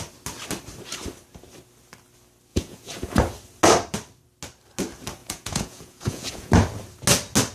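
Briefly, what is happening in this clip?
Plastic play ball being kicked and bouncing on a hardwood floor: irregular sharp thuds.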